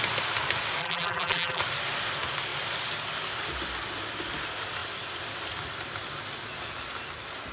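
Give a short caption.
An OO gauge model train, a long rake of coaches behind a locomotive, running past on curved track: a steady rolling rattle with light clicking of the wheels over the rail joints.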